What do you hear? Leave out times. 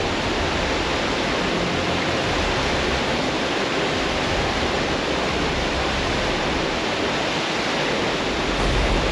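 Steady, loud rush of water pouring over a weir and churning out of an Archimedes screw turbine.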